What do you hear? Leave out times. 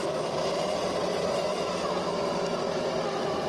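Scale RC rock crawlers' electric motors and geared transmissions whining as they crawl, the pitch rising and falling with the throttle.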